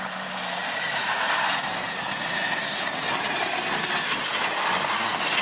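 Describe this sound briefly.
Peugeot 206 WRC rally car's turbocharged four-cylinder engine revving hard as the car slides past on a loose surface.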